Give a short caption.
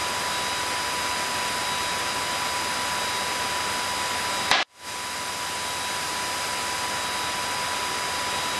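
Cabin noise of a small single-engine propeller plane in flight.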